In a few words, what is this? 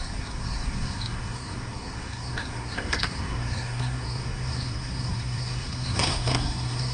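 insect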